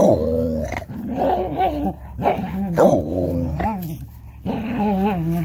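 Dog vocalizing in a string of about five wavering, wobbling moans and grumbles, some starting abruptly, with short pauses between them.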